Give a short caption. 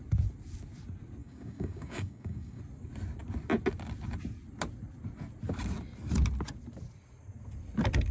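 Flathead screwdriver working behind a manual window crank handle to drive out its metal retaining pin, with scattered metal clicks and small knocks as the blade scrapes and catches on the clip.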